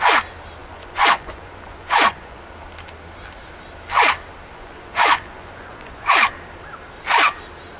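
File rasping across a chainsaw chain's cutter tooth to sharpen it, in short strokes about one a second: seven strokes, with a pause of about two seconds after the third.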